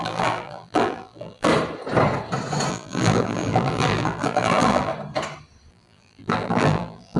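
Household clatter of objects being handled and knocked about, with rustling and several sharp knocks. A short lull falls past the middle, then two brief bursts of clatter near the end.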